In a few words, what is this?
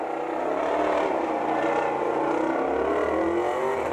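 motorcycle engine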